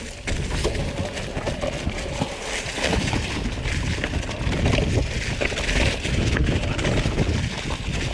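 Mountain bike riding down a trail covered in dry fallen leaves: the tyres crunch and rustle through the leaves over a low rumble, with many quick clicks and rattles from the bike on rough ground. It gets louder a little under half a second in.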